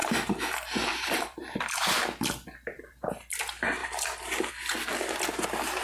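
A person chewing a mixed mouthful of food close to a clip-on microphone: many irregular short chewing sounds, with a brief pause about two and a half seconds in.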